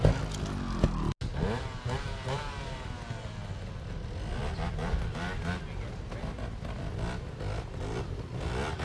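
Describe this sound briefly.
Trials motorcycle engines revving in repeated throttle blips as the bikes pick their way over rocks, the pitch rising and falling several times, busiest in two stretches.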